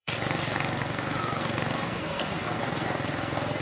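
Small motorcycle engines running steadily at low speed, a fast even pulse of firing strokes that starts abruptly just after the opening.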